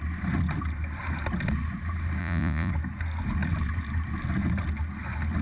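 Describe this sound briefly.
Onboard sound of a racing double scull under way.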